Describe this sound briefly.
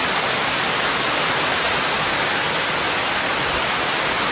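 Heavy rain falling steadily, an even hiss with no thunderclaps.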